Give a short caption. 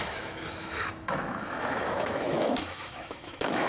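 Skateboards on concrete: wheels rolling, broken by many sharp clacks and slaps of board impacts.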